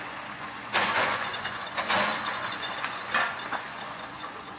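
Heavy-vehicle engine running steadily, with a few loud sudden knocks and clatters over it: the loudest about a second in, another about two seconds in, and two shorter ones a little past three seconds.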